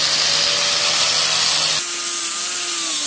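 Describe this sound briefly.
Handheld power sander with a round sanding disc abrading a rusted steel blade, its motor tone wavering as it is pressed and moved.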